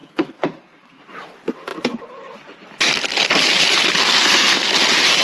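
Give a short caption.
Four quick, sharp knocks.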